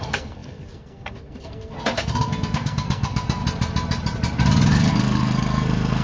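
Konzberg Professional portable generator engine starting. After a couple of separate knocks, the engine catches about two seconds in with a rapid, even chug, and about halfway through it becomes louder and runs steadily.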